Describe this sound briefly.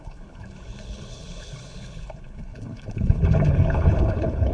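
Scuba diver breathing through a regulator underwater: a hiss on each inhale.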